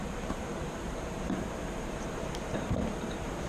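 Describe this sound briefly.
Scattered light clicks and knocks as the metal hub and bolts of a MATCO HME51Z aircraft wheel are handled and fitted into the wheel half. The sounds are about half a dozen separate taps over a steady low hiss.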